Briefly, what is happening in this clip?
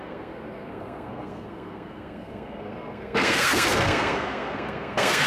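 AH-64 Apache helicopter's engines and rotor running with a steady low hum.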